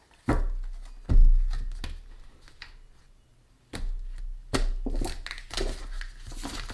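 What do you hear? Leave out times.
A deck of tarot cards being shuffled by hand: irregular bursts of papery riffling, snapping and slapping of the cards.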